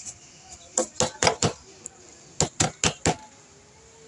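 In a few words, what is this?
clicks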